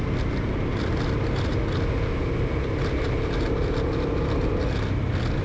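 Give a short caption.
Motorcycle engine running steadily while riding, with a dense low rumble of wind on the microphone. The engine note eases off briefly a few times, as when the throttle is closed or gears are changed.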